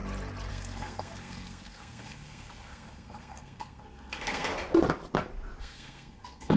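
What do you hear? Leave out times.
Water pouring into a cooking pot, with a few sharp knocks of cookware.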